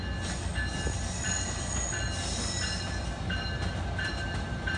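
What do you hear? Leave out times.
NJ Transit commuter trains, bi-level coaches and an electric multiple unit, rolling slowly through the terminal's switches: a steady low rumble with wheels squealing in high held tones on the curves, and scattered clacks over the rail joints and frogs.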